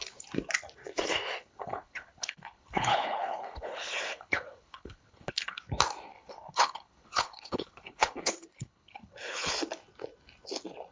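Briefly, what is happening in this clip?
Close-miked eating: a woman chewing and biting soft rice-and-nurungji porridge and spicy green onion kimchi, with many quick, irregular wet smacks and clicks.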